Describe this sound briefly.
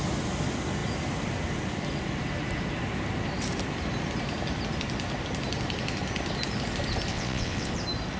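Steady outdoor background noise with a heavy low rumble and hiss.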